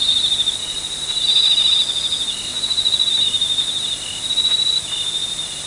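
Crickets trilling in a steady, high, rapid chorus. Shorter, slightly lower chirps from a second insect recur every half second or so.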